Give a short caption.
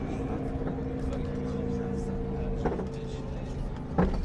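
A coach's engine running, heard from inside the cabin as a steady low rumble, with voices and a couple of sharp knocks.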